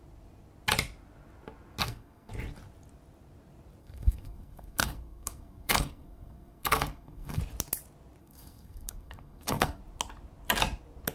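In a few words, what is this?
slime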